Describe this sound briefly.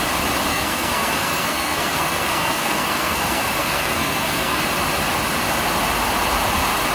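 Man-made waterfall pouring down stepped rock ledges: a steady, unbroken rush of falling water.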